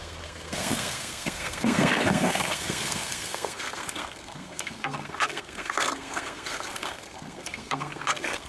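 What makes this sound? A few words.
food stirring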